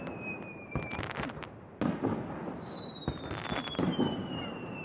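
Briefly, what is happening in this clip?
Fireworks display: a fast run of sharp bangs and crackling bursts.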